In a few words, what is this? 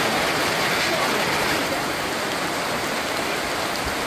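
rain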